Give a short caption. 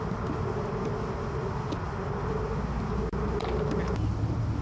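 Softball fielding practice.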